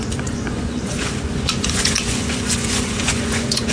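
Hands rubbing and handling small green mangoes, with a few sharp clicks about one and a half seconds in and another near the end.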